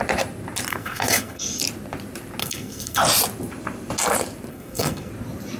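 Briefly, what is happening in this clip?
Close-up eating of soft Indian milk sweets: a run of chewing, biting and mouth clicks.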